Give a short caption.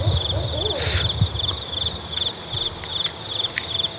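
Night ambience of crickets chirping in a steady, rapid pulse.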